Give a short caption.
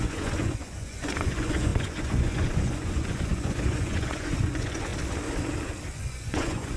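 Wind rushing over the camera microphone and tyres rolling over loose gravel as a hardtail mountain bike descends a rocky dirt trail at speed.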